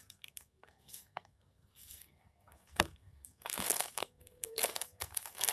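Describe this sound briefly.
Clear plastic packaging bag crinkling as a squishy toy is handled inside it.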